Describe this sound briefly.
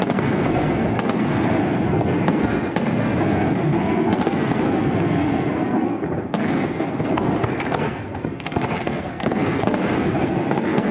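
Fireworks display: aerial shells bursting one after another in quick succession, sharp bangs over a continuous crackle, with a few brief lulls.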